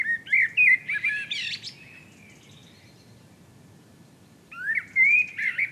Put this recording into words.
primtemps .21hr. un oiseau commence son chant.campagne. countryside.evening bird chant.